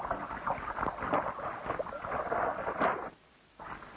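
Water splashing as a person bathes, a dense run of irregular splashes that breaks off suddenly about three seconds in and starts again just before the end.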